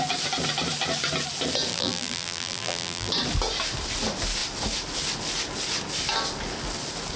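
Stir-frying in a wok: food sizzling in hot oil, with frequent clanks of a metal utensil against the pan.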